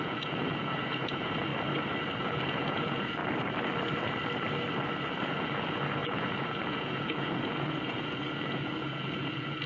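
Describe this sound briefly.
Bicycle being ridden along a paved path, with steady rolling and wind noise.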